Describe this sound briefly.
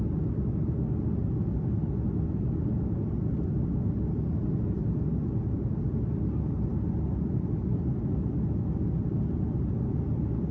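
Steady low rumble of an Airbus A330's engines and rushing air, heard inside the passenger cabin, unchanging throughout.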